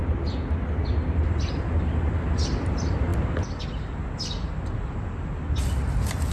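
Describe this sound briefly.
Small birds chirping in short, scattered calls over a steady low outdoor rumble.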